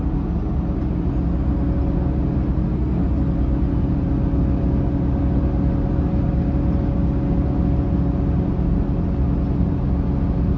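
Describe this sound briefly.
Interior sound of a 2005 Mercedes-Benz OH1728 bus on the move: its diesel engine and ZF automatic transmission running at a steady cruise, with a constant hum of unchanging pitch over road and tyre rumble.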